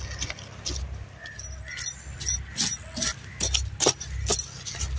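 Hands digging and scraping in dry, stony soil, with clods and small stones clicking and knocking, most often in the second half. A low steady rumble lies underneath.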